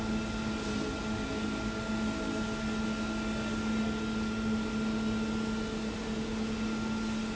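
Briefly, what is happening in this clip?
Charcoal production line machinery running: a steady mechanical hum with a few constant pitched tones over a noisy drone.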